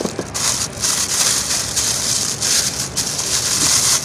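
Plastic wrapping crinkling and rustling as a bagged part is handled and lifted out of a small cardboard box, in several bursts with a few light clicks near the start.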